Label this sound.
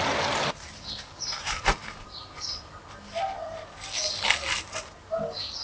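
rain, cling film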